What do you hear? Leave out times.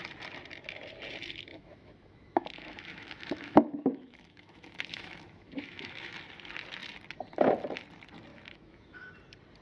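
Shelled roasted peanuts poured from a plastic container onto a plate.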